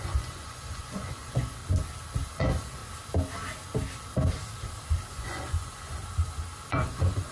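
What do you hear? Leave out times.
Wooden spatula scraping and knocking against a nonstick frying pan at an irregular pace, stirring garlic and ground spices in hot oil, over a faint sizzle.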